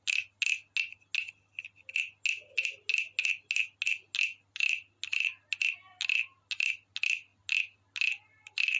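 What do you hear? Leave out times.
Small hand-carved wooden croaking frog played by running its wooden stick along the ridged back.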